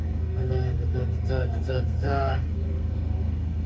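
A woman's voice murmuring indistinctly under her breath for about two seconds, over a steady low hum that runs throughout.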